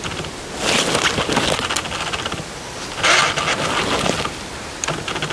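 Handling noise from a shed deer antler being turned in the hands against a jacket: rustling and scraping in two bursts of about a second each, one about half a second in and another about three seconds in, with a few light clicks.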